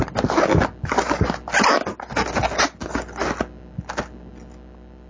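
Latex twisting balloons (a red and a white 260) rubbing and squeaking against each other as they are handled and twisted into place: a run of quick scratchy strokes for the first three and a half seconds, then much quieter with an odd small click.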